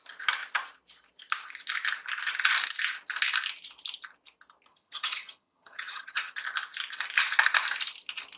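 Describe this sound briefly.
Small paperboard box being opened by hand: the perforated tab pressed in and torn and the flaps folded back, giving crinkling, scraping and sharp clicks.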